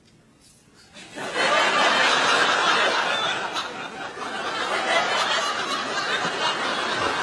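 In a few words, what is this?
audience laughter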